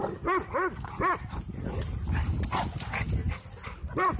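Dogs barking during rough play: three quick barks in the first second and a half, then one more near the end.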